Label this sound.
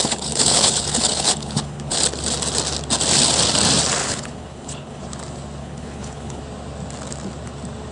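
plastic packaging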